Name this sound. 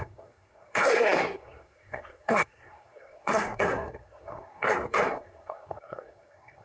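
frying pan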